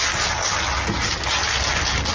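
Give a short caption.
Dry wheat grain poured from a plastic scoop into a thin aluminum baking tray.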